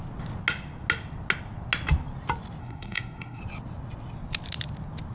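Small bushcraft knife shaving thin curls down a split stick of dry, dead Douglas fir to make a feather stick. Six crisp strokes come about one every half second, then a quick cluster of two or three a little past the middle.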